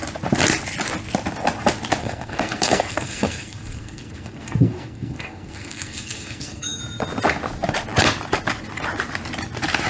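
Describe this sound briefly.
A cardboard Panini Prism football mega box being torn open by hand and its foil card packs ripped open, with scattered sharp tearing and crinkling.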